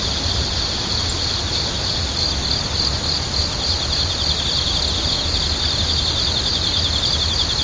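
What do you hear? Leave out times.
Chorus of field insects trilling in a continuous high-pitched buzz.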